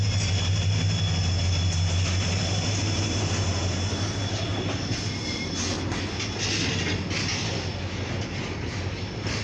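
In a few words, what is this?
diesel locomotive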